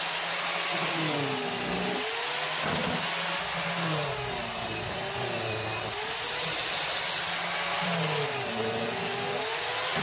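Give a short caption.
Electric power tool running continuously through wood.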